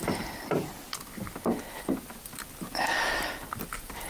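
Scattered light clicks and taps as a lure's hooks are worked free of a largemouth bass's mouth by hand, with a short rustling hiss about three seconds in.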